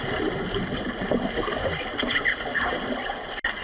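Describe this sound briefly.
Pool water heard underwater: a steady muffled churning and bubbling stirred up by finned swimmers, with a couple of brief sharp clicks.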